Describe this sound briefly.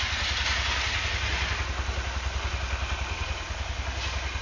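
Honda SP 125's single-cylinder engine starting and settling into a steady idle.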